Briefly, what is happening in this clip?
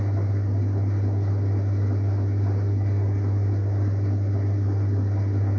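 Samsung WW80CGC04DAELE front-loading washing machine in the wash phase of a 40°C bedding cycle: wet bedding and soapy water slosh in the turning drum over a steady low hum.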